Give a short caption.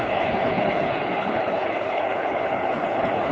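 Boeing 747-8 freighter's four GEnx turbofan engines running steadily as the jet taxis past, a continuous engine rush with a low rumble underneath.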